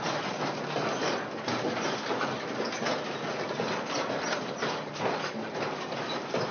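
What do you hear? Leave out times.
Church bells rung by hand, heard from inside the belfry: several bronze bells swinging and clanging at close range, their strikes running together into a loud, dense clatter.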